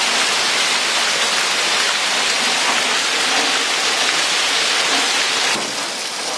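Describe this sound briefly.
Hailstorm.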